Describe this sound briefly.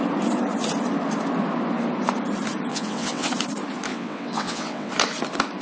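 Soft handling noises of a paper booklet being moved and set down on a table: scattered light rustles and taps over a steady faint hiss.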